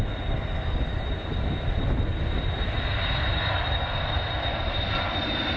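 Boeing 737-300's CFM56-3 turbofan engines at takeoff thrust as the jet lifts off and climbs away. A loud, steady rumble carries a thin high whine, and its brighter, higher tones grow stronger in the second half.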